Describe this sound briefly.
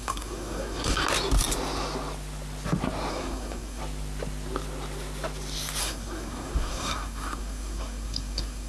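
Small hand tools and tiny brass parts handled on a workbench while miniature screws are fitted.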